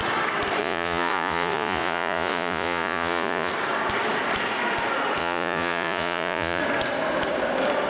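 Spectators in an echoing sports hall clapping in a steady rhythm, about three sharp claps a second, over a hubbub of voices.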